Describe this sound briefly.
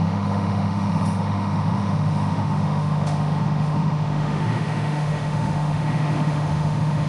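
LG WD-80490S front-loading washing machine running mid-cycle: its drum motor hums steadily as the drum tumbles a wet, soapy load.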